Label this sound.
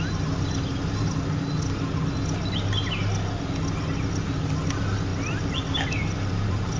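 birds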